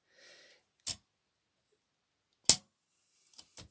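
Mechanical clicks from an Olympia SM9 manual typewriter's metal parts being handled: a short click about a second in, a single sharp click a little later that is the loudest, and a couple of small ticks near the end.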